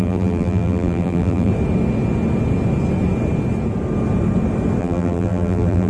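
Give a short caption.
Steady cabin noise of a jet airliner in flight, heard from inside the cabin: a deep even rumble of engines and airflow with a faint high whine held at one pitch.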